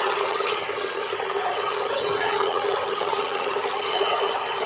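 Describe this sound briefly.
Steady high-pitched insect drone, unbroken throughout, with about six short rising chirps scattered over it.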